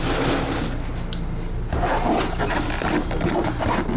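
Cardboard box being handled and slid, with rubbing and scraping of the cardboard and a sharp tap about three seconds in.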